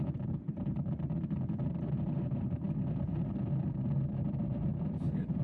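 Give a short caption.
Fireworks finale barrage heard from inside a car: a dense, unbroken rumble of rapid booms and crackles.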